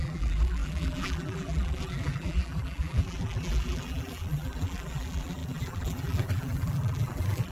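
A Volvo wheeled excavator's diesel engine running, a steady low rumble.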